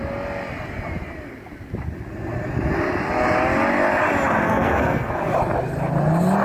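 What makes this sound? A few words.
car engine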